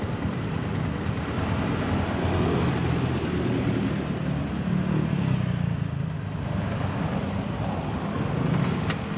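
Motorcycle engine running while riding, its pitch rising and falling a little, with wind rushing over the microphone.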